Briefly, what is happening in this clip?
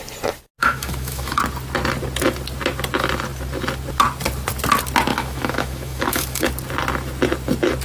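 Close-up crunching and chewing of a lump of white chalk.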